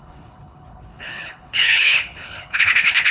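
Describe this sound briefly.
Eurasian magpies giving harsh screeching squawks.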